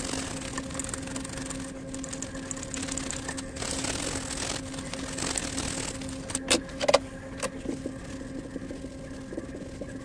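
Small brush scrubbing an alcohol-wetted circuit board to wash off solder flux: a scratchy hiss in uneven strokes for about six seconds, then a few sharp clicks and quieter wiping. A faint steady hum runs underneath.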